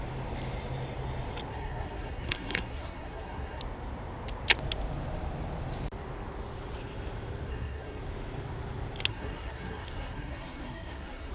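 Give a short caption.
Steady rumble of highway traffic, with a few sharp clicks.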